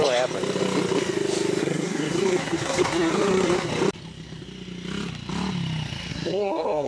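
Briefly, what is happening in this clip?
Yamaha TTR-90 dirt bike's small single-cylinder four-stroke engine running steadily at a fairly constant speed.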